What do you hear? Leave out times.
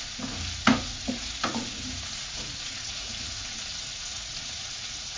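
Sliced onions sizzling in hot mustard oil with cumin, ginger, garlic and green chillies, stirred with a wooden spatula that clacks against the pan.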